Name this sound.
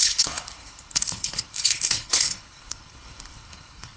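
kindling fire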